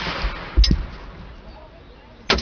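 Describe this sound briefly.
A string of rifle shots from a scoped AR-style rifle fired from inside a car.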